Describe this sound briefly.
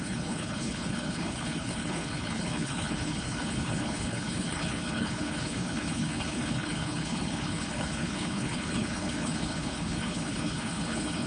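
A steady low mechanical hum with several constant tones, like a motor running, unchanging throughout.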